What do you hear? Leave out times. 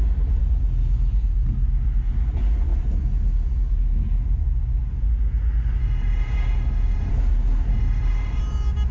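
Highway traffic passing close by: cars, trucks and motorcycles going past one after another over a steady low rumble.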